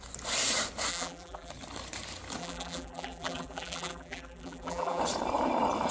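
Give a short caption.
Stone hand quern grinding wheat.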